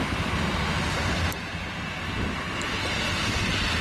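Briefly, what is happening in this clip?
New Holland CX combine harvester with an eight-row Geringhoff corn header harvesting maize: a steady engine and machinery drone under load.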